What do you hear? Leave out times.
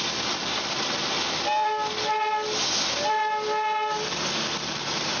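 Darjeeling Himalayan Railway toy train running along the track, heard from inside a coach as a steady rolling rumble and rattle.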